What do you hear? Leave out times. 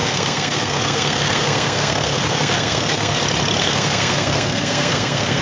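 Motorboat engine running steadily as the boat moves under way, with a rushing noise of wind and water over it.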